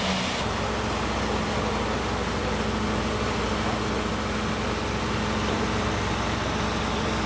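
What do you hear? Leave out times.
Engine of a portable fire pump running steadily at working speed.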